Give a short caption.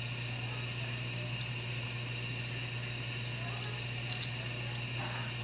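2020 GE Profile dishwasher running a wash cycle: a steady hiss of water spraying inside the tub over a low, even hum.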